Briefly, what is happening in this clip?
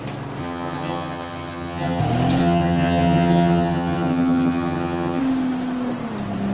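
Bus diesel engine with an exhaust leak, heard from inside the bus.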